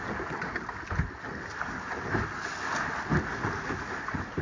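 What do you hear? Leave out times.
Wind buffeting the microphone aboard a Lightning-class sailboat under way, with water rushing along the hull.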